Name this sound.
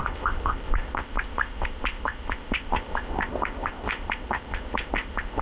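playing card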